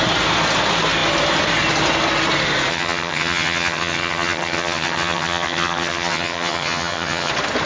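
Land Rover engine running steadily as the vehicle crawls over a rough stony track, heard from inside the cabin, with scattered rattles and crunching from the rough ground. The engine note drops away about six seconds in.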